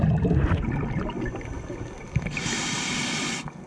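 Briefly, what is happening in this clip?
Scuba diver breathing through a regulator underwater.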